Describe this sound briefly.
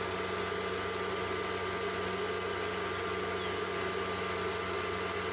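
High-speed cooling fan of an iBeLink ASIC Dash miner running at full speed, quite loud: a steady whir with a constant multi-tone hum.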